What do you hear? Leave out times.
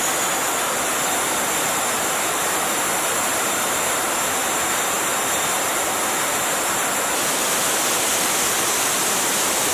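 The Shockwave jet truck's three jet engines run at full power on a run, a loud steady roar with a high turbine whine.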